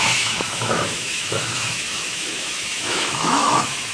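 A girl's noisy, snore-like breathing: a few breaths with a hiss in them, heard while she lies in a seizure episode.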